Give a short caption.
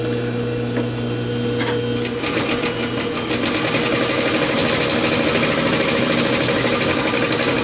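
Industrial sewing machine stitching a seam through canvas in runs.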